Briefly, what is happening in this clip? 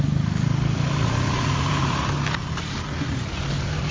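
Steady engine noise, as of a motor vehicle running close by.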